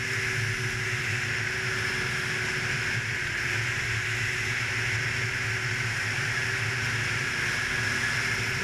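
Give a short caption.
Polaris Indy 500 snowmobile's two-stroke twin engine running steadily at trail cruising speed.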